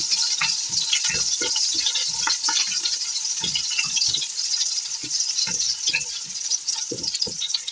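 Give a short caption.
Minced garlic sizzling in hot oil in a pot while a wooden spatula stirs it, with many small clicks and scrapes of the spatula against the pot.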